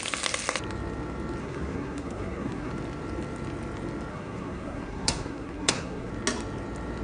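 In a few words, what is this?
sizzling rice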